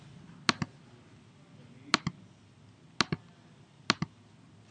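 Four faint computer clicks about a second apart, each a quick pair of snaps like a button pressed and released, with a fainter fifth one near the end.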